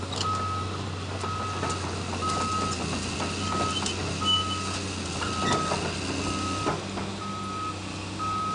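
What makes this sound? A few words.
excavator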